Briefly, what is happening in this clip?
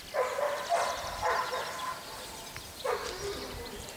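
A young dog barking and yipping in repeated bouts of short, high calls.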